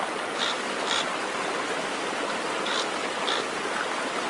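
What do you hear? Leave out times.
Steady rush of a stream.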